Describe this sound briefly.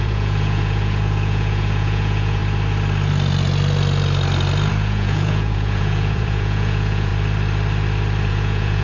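John Deere 5045D tractor's three-cylinder diesel engine running hard under load as the brick-laden tractor and trolley strain to climb out of deep mud.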